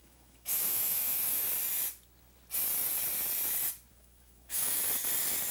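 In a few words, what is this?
aerosol spray can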